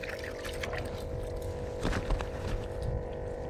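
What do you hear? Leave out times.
Hands working a hook out of a small freshly caught trout.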